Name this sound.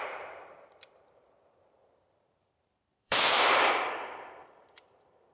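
revolver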